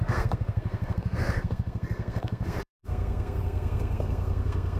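Motorcycle engine running steadily under way, its firing pulses coming fast and even. The sound cuts out for an instant about three seconds in, then the engine carries on the same.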